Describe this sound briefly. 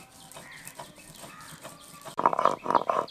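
Rhythmic scraping strokes of poppy seeds, green chillies and mustard seeds being ground into a paste.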